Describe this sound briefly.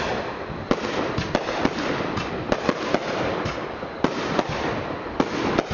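Aerial fireworks bursting in rapid succession.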